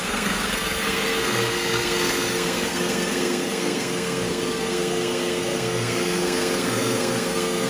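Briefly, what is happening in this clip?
iRobot Roomba J7+ robot vacuum running.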